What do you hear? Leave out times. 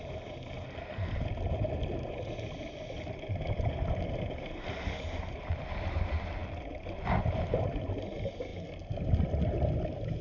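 Water noise heard from under the water through a camera's waterproof housing.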